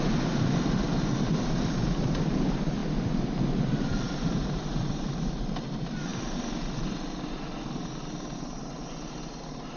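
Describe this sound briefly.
Suzuki DR 650 single-cylinder engine running while the motorcycle is ridden along the road, mixed with a steady rush of wind noise.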